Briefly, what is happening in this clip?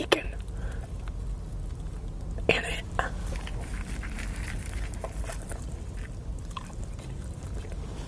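Close-miked eating of a chaffle breakfast sandwich.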